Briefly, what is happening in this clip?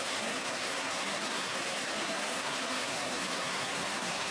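Steady rushing of a rocky forest stream and a small waterfall.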